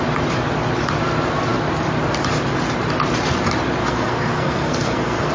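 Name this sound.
wig handling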